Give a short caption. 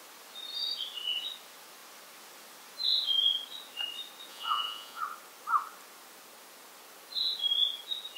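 Wild forest birds singing over a faint steady ambient hiss.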